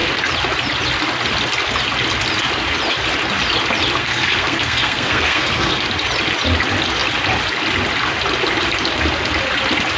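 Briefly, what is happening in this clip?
Steady trickle of running water, with faint scattered ticks.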